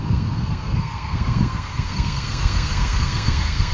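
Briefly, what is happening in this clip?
Dassault Mirage 2000's single SNECMA M53 turbofan running as the jet taxis: a steady high whine over a loud rumble.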